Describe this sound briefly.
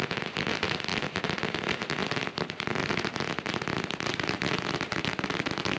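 A long string of red paper firecrackers burning down on the ground, going off in a continuous rapid run of sharp bangs with no break.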